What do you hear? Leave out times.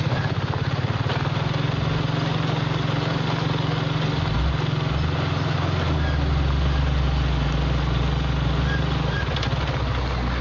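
Diesel engine of a Mitsubishi Fuso 220PS self-loader truck running steadily as it pulls away laden with an excavator.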